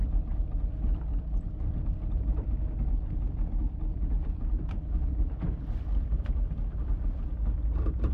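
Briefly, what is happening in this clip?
Steady low rumble of a small fishing boat at sea, wind on the microphone and the boat's outboard motor, with scattered clicks and knocks as a skipjack tuna is hauled in by hand and brought aboard.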